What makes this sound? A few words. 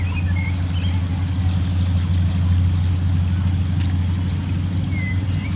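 engine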